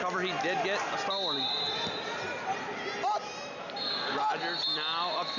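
Several people shouting and calling out over one another across a large arena hall. A steady high-pitched tone hangs underneath, and a couple of short thumps come through partway in.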